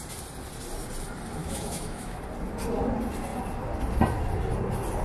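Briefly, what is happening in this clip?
Busy city street ambience.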